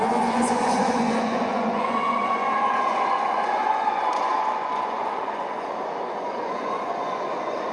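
Crowd in a packed sports hall, a dense, steady mix of many voices shouting and cheering as the winner is declared, with one long, high held shout about one and a half seconds in.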